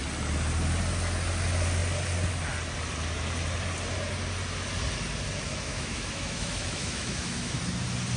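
Street traffic on a wet road: a vehicle's engine running close by as a steady low hum that fades about four and a half seconds in, over a constant hiss of tyres and rain, with another engine hum rising near the end.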